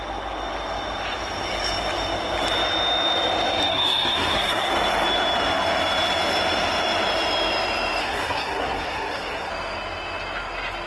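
A WDG4 diesel locomotive passing at speed: the engine and wheels on the rails grow louder to a peak about halfway through, then fade as it moves away. Steady high ringing tones ride over the rumble and drop slightly in pitch as it goes by, with a single sharp click near the end.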